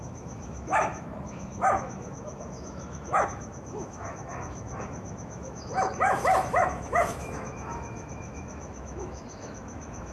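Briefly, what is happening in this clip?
A dog barking in scattered volleys of one to several quick barks. Under the barks runs a steady, high insect trill.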